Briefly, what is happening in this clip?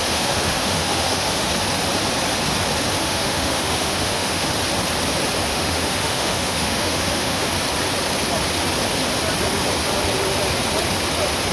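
Fast-flowing stream water rushing through a stone mill channel.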